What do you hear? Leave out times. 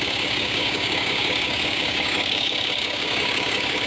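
Nissan Kondor truck's FE-series diesel engine running at a steady idle with a fast, even knock. The engine lacks power and is hard to start, the mechanic says.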